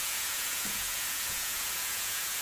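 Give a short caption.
Steady hiss of air escaping from the open valve hole of a deflating gym ball.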